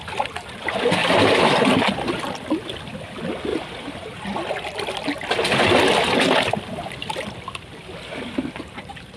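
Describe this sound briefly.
Small waves on a calm sea lapping and splashing close by.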